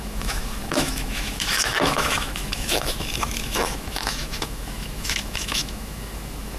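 Paper pages of a CD booklet turned by hand: a series of crisp paper rustles and flicks. The loudest are about a half and one and a half seconds in, followed by lighter handling sounds.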